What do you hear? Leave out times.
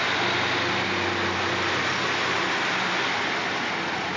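Class 150 Sprinter diesel multiple unit pulling away from the platform.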